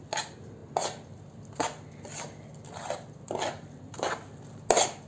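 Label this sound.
utensil on tray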